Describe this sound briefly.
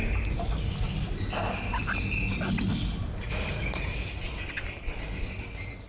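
A person climbing out of a shallow pond and stepping along its brick edge.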